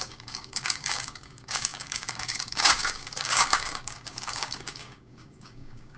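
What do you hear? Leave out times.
Foil wrapper of a trading-card pack being torn open and crumpled by hand.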